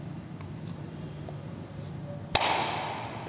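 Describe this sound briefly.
Handling noise from a hollow plastic power bank case: scattered light clicks and knocks.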